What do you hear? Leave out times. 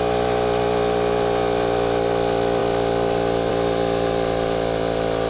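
Motorcycle engine running under way.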